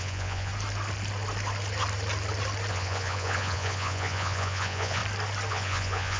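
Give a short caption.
Wire whisk stirring thin béchamel sauce in a metal pot: steady liquid sloshing with many light clicks of the whisk against the pot.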